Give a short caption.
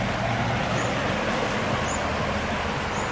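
A pickup truck driving through floodwater.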